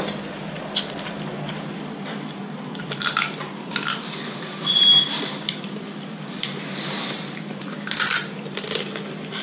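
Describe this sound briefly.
Eating cooked Dungeness crab by hand: irregular small cracks and clicks of soft shell being broken and picked, with chewing. A steady low hum runs underneath.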